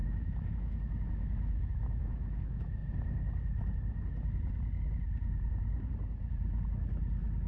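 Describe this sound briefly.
Adventure motorcycle running steadily on a ride, with wind rumbling on the onboard microphone and a thin steady whine.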